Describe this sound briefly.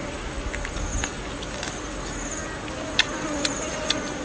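Insects trilling steadily at a high pitch.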